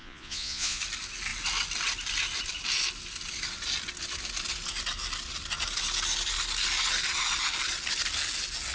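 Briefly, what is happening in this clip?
Greenwood 1.25-gallon pump sprayer shooting a jet stream from its wand onto weeds and leaves.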